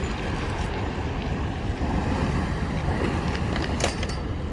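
Steady low rumble of wind and sea wash against the breakwater, with a few short clicks about four seconds in.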